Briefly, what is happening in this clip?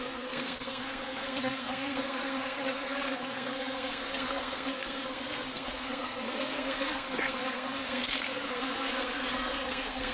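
Honey bees buzzing around their open hive as its combs are taken for honey: a steady, even drone with a low hum and a higher overtone.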